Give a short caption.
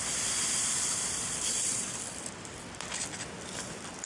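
Black activated-carbon granules pouring out of a cut-open plastic water-filter cartridge into a plastic cup.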